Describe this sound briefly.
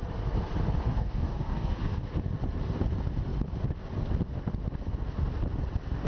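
Heavy wind rush on the microphone of a moving Honda Zoomer-X motor scooter, with its small single-cylinder engine running underneath.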